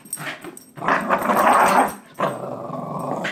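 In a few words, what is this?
dog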